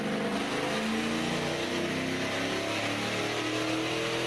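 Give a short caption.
A 6.2-litre LS3 V8 with a VCM 532 cam, swapped into a Toyota 80 Series Land Cruiser, running under load on a chassis dyno.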